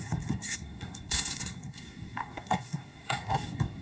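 A small knife scraping against the inside wall of a metal cake tin to loosen the baked cake, in short strokes. These are followed by a brief scrape, a few light knocks, and a sharp clink about three seconds in as a plate is set over the tin.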